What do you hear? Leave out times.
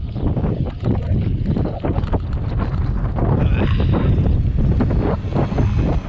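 Wind buffeting the microphone of a camera on a moving bicycle: a loud, gusting low rumble.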